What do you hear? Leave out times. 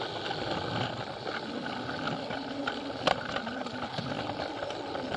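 Plarail toy train's small battery motor running, its plastic wheels rattling and clicking over the plastic track, heard from a camera riding on the train.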